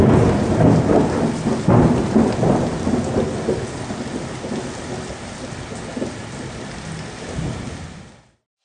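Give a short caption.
Thunderstorm: steady rain with rolls of thunder.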